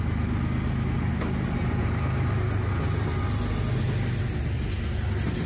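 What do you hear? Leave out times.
Norfolk Southern freight train approaching.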